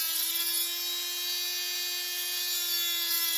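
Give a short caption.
Small electric power tool running continuously with a steady whine, its pitch sagging slightly a few times as it bears on tulsi wood.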